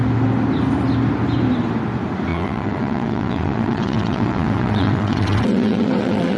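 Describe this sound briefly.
A cat meowing over a steady low hum, with faint short high chirps.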